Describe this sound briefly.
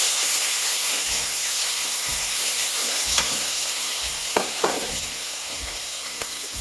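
Ground spices and spice paste sizzling loudly in hot oil in a large metal karahi as the curry masala is fried, the sizzle slowly dying down while it is stirred.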